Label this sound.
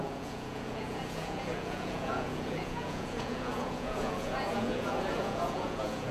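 voices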